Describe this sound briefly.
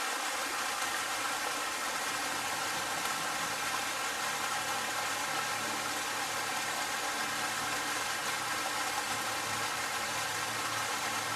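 Steady, even rush of running stream water.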